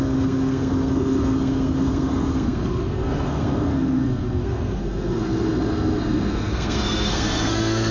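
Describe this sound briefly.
Lambretta scooter's two-stroke racing engine running hard at high revs, heard from onboard under steady wind rush.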